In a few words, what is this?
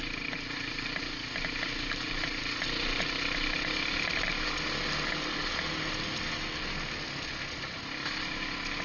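dirt bike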